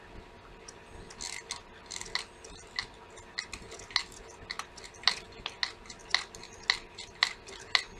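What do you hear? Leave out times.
Hot glue gun trigger being squeezed over and over as glue is pushed out, a series of short, sharp clicks.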